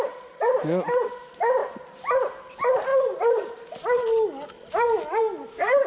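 Coonhounds barking over and over in short, ringing barks, about three a second, the steady barking of hounds that have treed a raccoon.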